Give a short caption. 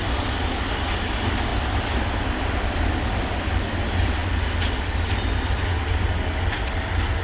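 BR232 'Ludmilla' diesel locomotive running under load as it approaches with a freight train, its V16 diesel engine a deep, steady rumble that grows steadily louder.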